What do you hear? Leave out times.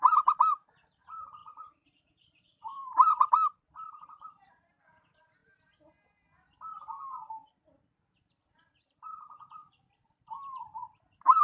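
Zebra dove (perkutut) cooing.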